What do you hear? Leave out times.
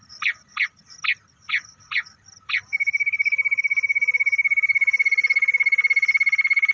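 Recorded bush quail call played as a hunting lure: about seven short chirps.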